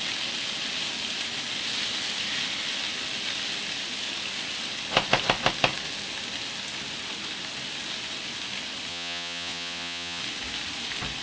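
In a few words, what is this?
room tone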